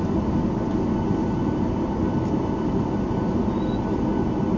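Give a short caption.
Steady hum and rumble inside the cabin of a Boeing 737-900ER on the ground, with a few faint steady high tones over it.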